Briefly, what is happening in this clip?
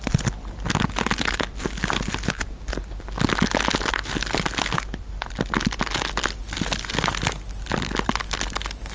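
A small clear zip-lock plastic bag stuffed with white scraps crinkling and crunching as it is squeezed and rubbed between the fingers. There are a couple of brief pauses.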